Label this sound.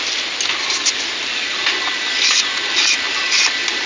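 knife cutting onion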